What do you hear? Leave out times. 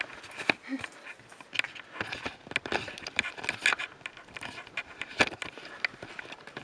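Footsteps on rock and grit: an irregular series of short scuffs and clicks.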